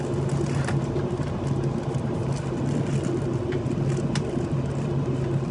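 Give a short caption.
Steady in-flight cabin drone of a Boeing 737-800: its CFM56 turbofan engines and the rush of air past the fuselage, a constant low hum under a broad roar, with a few faint clicks.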